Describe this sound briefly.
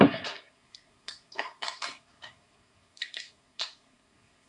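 Boiled crawfish being peeled by hand, the shells cracking in scattered short clicks, with wet chewing and smacking between.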